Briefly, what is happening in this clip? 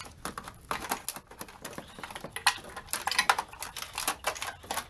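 Hand tools and plastic and metal engine-bay parts clicking and rattling, unevenly and almost without pause, as wiring and the fuse and relay box are worked loose from a car's engine bay.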